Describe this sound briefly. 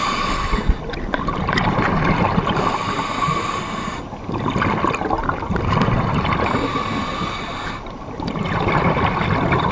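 A scuba diver breathing through a regulator underwater.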